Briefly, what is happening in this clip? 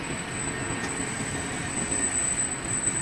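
Large lathe boring out the bore of a heavy metal ring.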